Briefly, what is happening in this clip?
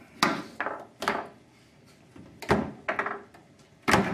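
Foosball table in play.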